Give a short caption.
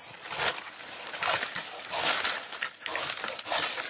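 Dry coconut palm fronds and husk fibre crackling and rustling in irregular bursts as they are handled at the crown of the tree.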